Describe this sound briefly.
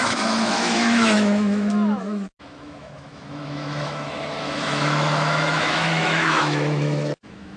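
A succession of rally cars taking a tight hairpin, each engine revving hard and rising and falling in pitch through the gear changes as the car accelerates out of the corner.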